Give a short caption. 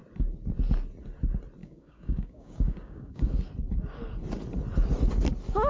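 Wind buffeting the camera microphone, with irregular thumps and swishes of movement through powder snow.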